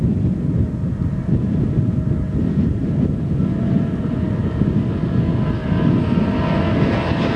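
Approaching Amtrak F40PH diesel-electric locomotives (EMD 645 turbocharged V16 prime movers) working a passenger train. Their engine sound swells from about halfway through, and a clatter of wheels on the rails comes in near the end, over steady wind rumble on the microphone.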